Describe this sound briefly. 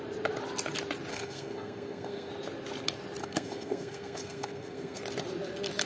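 Cardboard and paper handled in a smartphone retail box: scattered light clicks, taps and rustles as the inner tray and printed cards are lifted out, over a steady hum.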